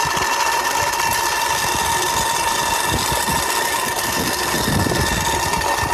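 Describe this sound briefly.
Small battery-powered DC motor of a cardboard toy road roller running with a steady high whine, with irregular clicking and rattling as its milk-can roller and cardboard wheels roll over concrete.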